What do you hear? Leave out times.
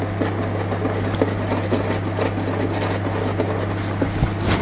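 Induction hob humming steadily under a stainless-steel saucepan of cream heating at full power, with faint scraping as the cream is stirred.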